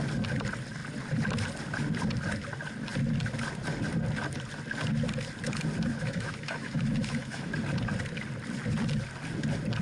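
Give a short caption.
A racing double scull under full rowing effort: water rushing and splashing along the hull.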